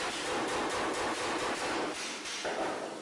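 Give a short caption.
Oxy-acetylene cutting torch hissing loudly with rapid, irregular crackling as it cuts holes in a steel body panel.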